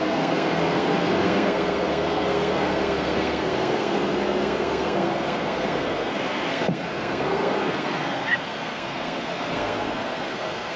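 Four-wheel drive's engine running as it drives through soft beach sand, under a steady rushing noise of wind and surf. A single sharp click comes about six and a half seconds in.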